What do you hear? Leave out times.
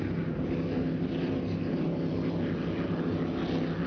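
Offshore racing powerboats' engines running flat out in a loud, steady drone as several boats pass at speed.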